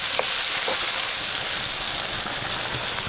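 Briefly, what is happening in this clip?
Whole shallots sizzling in hot ghee in a metal pan, stirred with a wooden spoon.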